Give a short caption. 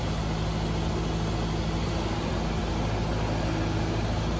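Single-engine propeller airplane's engine and propeller droning steadily, heard inside the cockpit on final approach to land.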